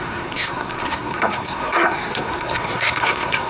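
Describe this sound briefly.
Eating at a table of shellfish: scattered small clicks, taps and mouth smacks from chopsticks, shells and chewing.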